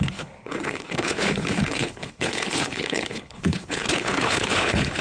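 Clear plastic bags crinkling as plastic-wrapped coilovers are handled in a cardboard box, with a few dull knocks.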